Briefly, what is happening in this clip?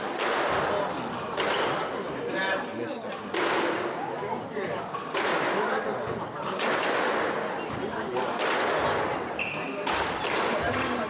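Squash ball being struck by rackets and hitting the court walls during a rally.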